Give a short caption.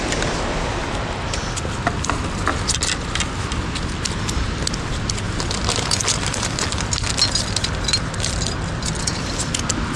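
Steady low rush of water pouring from the dam, with wind on the microphone.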